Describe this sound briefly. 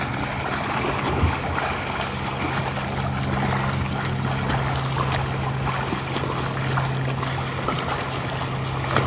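Lap-pool water noise.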